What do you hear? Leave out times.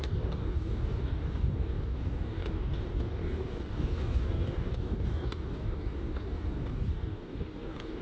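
Strong wind of about 30 knots buffeting the microphone on a sailboat's deck.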